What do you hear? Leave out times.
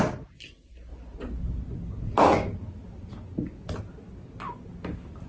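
A signer's hands striking palm on palm.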